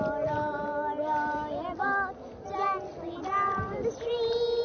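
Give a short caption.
Wind buffeting the microphone over splashing water from a moving pedal boat.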